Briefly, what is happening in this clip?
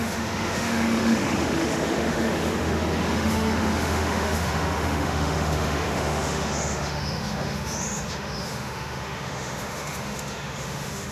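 A motor running steadily with a low hum, while water splashes as carp fry are handled in a seine net. Small birds chirp now and then, high over the hum.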